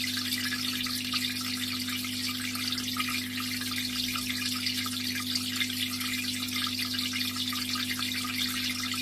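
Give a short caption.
Steady bubbling and trickling of water in a red-eared slider turtle's aquarium tank, over a low, even hum from the tank's pump.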